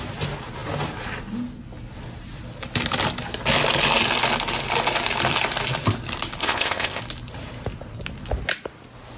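A plastic wrapper crinkling as it is handled, together with the rustle of a nylon jacket being put on. Dense crackling starts about three seconds in and lasts roughly four seconds, then gives way to a few scattered clicks.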